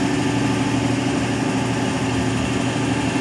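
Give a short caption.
An engine idling steadily.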